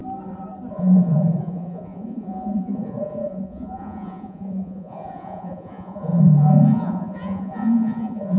Zadar, Sea Organ
recorded manually inside the organ during a calm sea. WLD